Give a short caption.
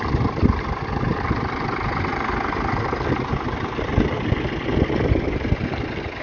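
Scania R 450 tractor unit's 13-litre inline-six diesel idling steadily.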